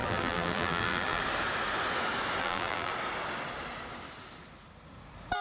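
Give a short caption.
A long freight train rolling past close by.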